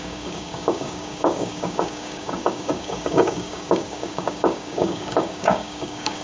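Phillips screwdriver driving a small screw into a new plastic timing-chain tensioner guide pad. The screw cuts its own thread as it goes in, giving a faint, irregular run of creaks and clicks, about two a second.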